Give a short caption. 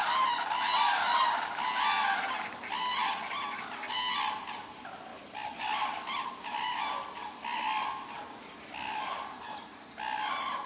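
Red-crowned cranes calling.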